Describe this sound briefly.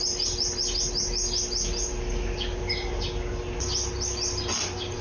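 Electric arc welding on a steel pipe.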